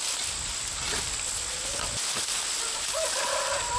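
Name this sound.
rooster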